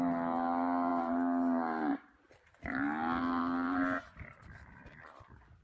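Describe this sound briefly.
African buffalo bellowing in distress while pinned down by lions: three long, loud bellows.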